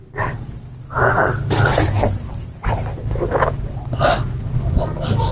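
Baby monkeys making brief squeaky calls and a sharp hissing burst about two seconds in, among scattered soft clicks and rustles as they tussle over a milk bottle.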